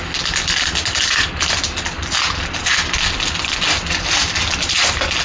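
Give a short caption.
Silver foil trading-card pack wrapper being torn open and crinkled by hand: a run of irregular crackles.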